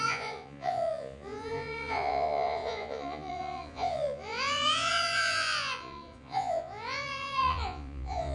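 A young child crying hard during a head shave, in several long, rising-and-falling wails broken by short breaths.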